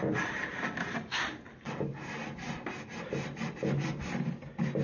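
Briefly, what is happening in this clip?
A gloved hand scrubs the plastic front rim of a washing machine's outer tub, where the door seal seats, with rapid rubbing and scraping strokes.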